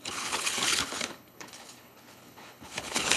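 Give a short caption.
Crumpled newspaper packing rustling and crinkling as it is handled, in two spells.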